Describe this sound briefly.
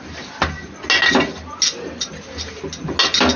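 Soft, oiled bhatura dough being kneaded and slapped down inside a glass bowl.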